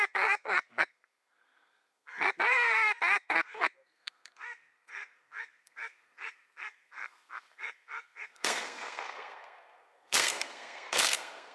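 Duck quacking: two loud runs of quacks, then a long series of quacks, about two a second, that fades away. Then three shotgun shots: a farther one about nine seconds in, and two close, loud ones less than a second apart near the end.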